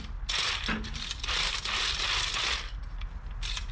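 Pump-action brush spinner whirring with a rattling, ratchet-like sound as its plunger is pushed down in repeated strokes. It spins an oil brush inside a plastic bucket to throw the paint thinner out of the bristles.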